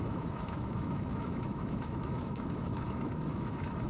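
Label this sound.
wind noise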